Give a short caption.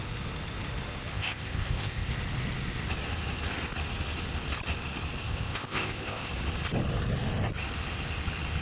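Vertical milling machine running, its cutter machining across the ends of four steel bars clamped together in a vise.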